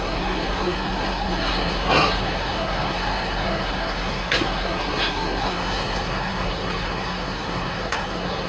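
A steady mechanical hum with a light hiss, broken three times by a short knock or clink.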